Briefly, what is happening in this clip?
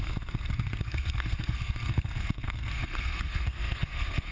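Bass Tracker TX17 aluminum boat running across choppy water: a steady deep rumble of wind on the bow microphone and water rushing along the hull, with the outboard motor running under it.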